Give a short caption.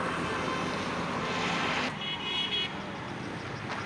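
Steady engine and road noise of a moving vehicle.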